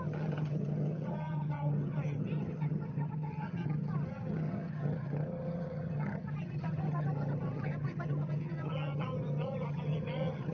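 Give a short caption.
Several people talking at once over the steady low hum of a motorcycle engine idling close by.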